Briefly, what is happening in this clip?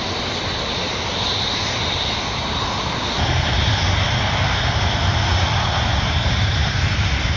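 Propeller airplane engine running at full power for a takeoff roll, with a steady high whine underneath.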